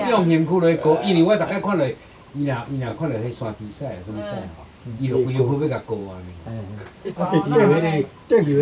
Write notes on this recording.
Taiwan cordial。, Zoon H2n (XY+MZ) (2015/09/08 007), CHEN, SHENG-WEN, 陳聖文